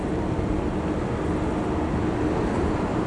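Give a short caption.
A Hokuriku Shinkansen train passing.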